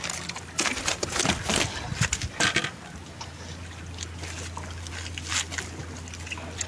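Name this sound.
handling noise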